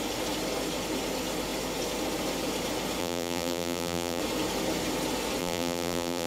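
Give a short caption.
Steady rain: an even hiss of falling water, unchanging throughout.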